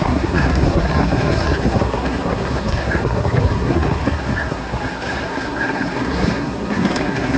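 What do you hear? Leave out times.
A JCB 15C-1 mini excavator's diesel engine running as the machine tracks across gravel.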